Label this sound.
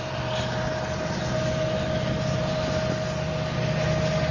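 freight train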